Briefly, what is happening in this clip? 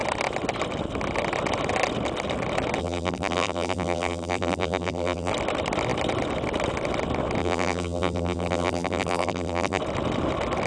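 Wind rushing over the microphone of a camera mounted by a mountain bike's front suspension fork while riding a bumpy dirt trail, with the bike rattling and knocking over the ground. A steady loud rush with frequent short knocks.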